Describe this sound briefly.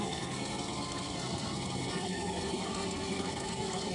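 Single-head multi-needle computerized embroidery machine running and stitching a design at speed: a steady, rapid mechanical sound with a faint hum.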